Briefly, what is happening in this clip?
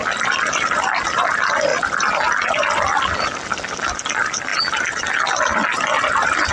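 Catfish stew simmering in a wok, the broth bubbling with a steady crackle of small pops.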